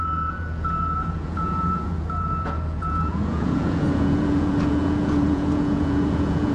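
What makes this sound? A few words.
backup alarm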